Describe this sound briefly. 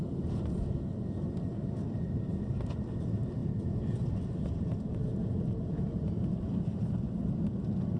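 Cabin noise of an Airbus A330-303 with GE CF6 engines during landing on the runway.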